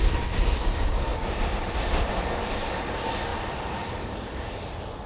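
Jet engines of a Boeing 737-700 (CFM56-7B turbofans) running at taxi power: a steady whine over a low rumble, fading gradually.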